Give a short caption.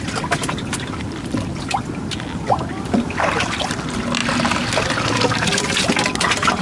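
Water trickling and splashing as a bamboo pole and a paddle push a wooden boat along.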